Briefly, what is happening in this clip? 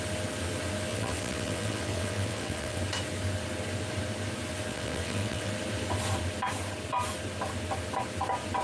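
Spatula scraping and knocking against a nonstick frying pan as stir-fried cabbage and noodles are scooped into a bowl.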